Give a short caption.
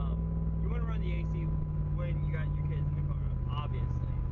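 Engine and road noise inside a moving vehicle's cabin.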